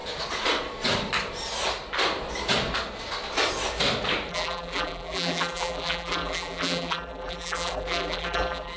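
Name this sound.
robot servos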